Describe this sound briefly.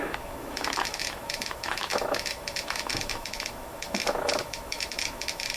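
Victoreen CD V-700 civil defense Geiger counter clicking fast through its add-on speaker as its probe is held to thoriated gas lantern mantles, counting the thorium's slight radioactivity.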